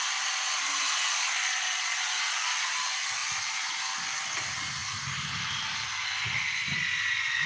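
Small electric drill spinning a headlight-restoration pad against a plastic headlight lens: a steady, high-pitched whir with a hissing rub of the abrasive on the plastic.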